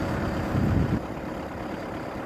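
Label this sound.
tractor engine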